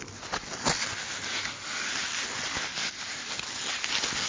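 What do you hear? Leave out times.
Close-up ASMR trigger sounds.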